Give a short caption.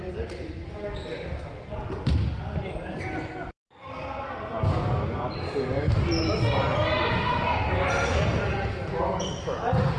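Volleyballs being struck and bouncing on a gym floor, sharp echoing thumps, over players' voices calling out across a large hall.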